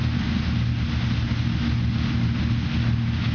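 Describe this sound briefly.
John Deere combine harvester running steadily as it harvests soybeans: a constant low engine drone with an even hiss over it.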